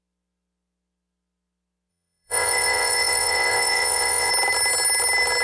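Telephone bell ringing: one long ring that starts about two and a half seconds in and stops near the end, its tones ringing on briefly as it dies away.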